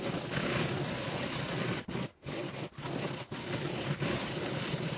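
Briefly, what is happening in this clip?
Hand-held steel wire brush scrubbing the flat body of a circular saw blade coated in foaming grill cleaner, cleaning off grime and rust: continuous scratchy scraping strokes, broken by a few short pauses.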